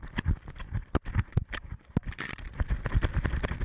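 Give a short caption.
Handling noise from a GoPro Hero2 strapped to a dog's chest harness: loud, irregular rubbing and knocking as the camera brushes the dog's fur and keeps bumping his chin while he moves.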